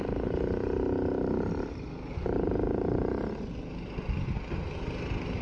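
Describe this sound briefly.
Wind buffeting the microphone.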